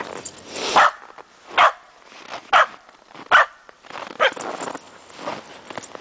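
A dog barking five times, short sharp single barks spaced about a second apart.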